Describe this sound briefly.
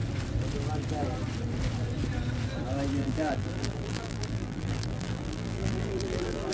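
Busy street ambience on a rain-wet city street: passers-by talking and traffic.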